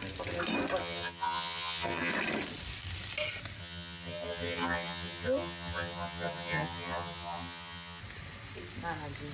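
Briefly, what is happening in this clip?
Tempering of small seeds crackling and sizzling in hot oil.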